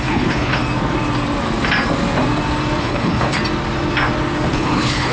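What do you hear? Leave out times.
Liebherr R976 crawler excavator's diesel engine and hydraulics running with a steady hum, as the bucket empties soil into a tipper truck and swings back.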